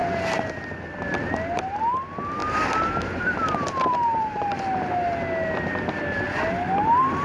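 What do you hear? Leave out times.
Ambulance siren wailing.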